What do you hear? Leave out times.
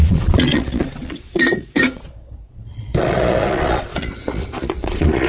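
A glass coffee pot and its plastic lid clinking as they are handled, two of the knocks ringing briefly.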